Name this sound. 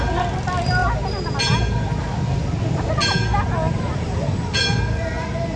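horn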